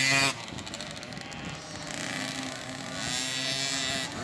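Small 50cc two-stroke automatic youth motocross bikes running on the track, their engine notes rising and falling with the throttle. The sound is loud at first and drops off sharply about half a second in as the nearest bike pulls away, leaving other bikes running at a distance.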